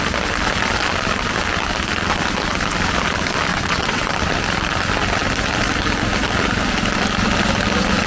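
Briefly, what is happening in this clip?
Steady rain falling and pattering on surfaces.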